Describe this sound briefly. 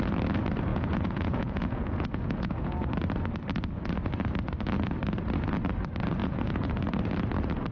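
Aerial fireworks barrage: many shells bursting in quick succession, heard as a steady low rumble dense with sharp cracks and bangs.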